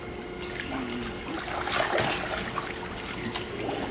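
Pool water sloshing and splashing as a child swims through it, a little louder about two seconds in, over a faint steady hum.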